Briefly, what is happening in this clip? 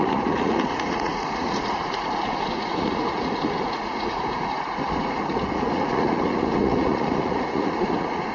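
Distant freight train, a steady low rumble as it approaches from far off.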